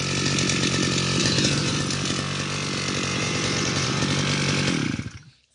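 Hitachi CG33 brush cutter's 33 cc two-stroke engine running steadily, then cut off about five seconds in and dying away quickly.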